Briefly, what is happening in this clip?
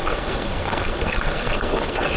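Close-miked eating sounds: wet chewing, smacking and mouth clicks from a mouthful of braised pork kimchi stew with glass noodles, in an irregular run of many small clicks.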